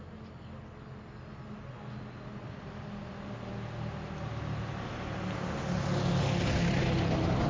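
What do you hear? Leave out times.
Motor vehicles running past on a paved road.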